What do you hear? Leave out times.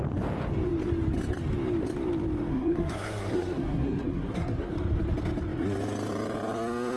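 Derbi Senda moped's two-stroke engine, fitted with a Stage6 88cc cylinder kit and Voca Cross exhaust, running under way with the revs rising and falling.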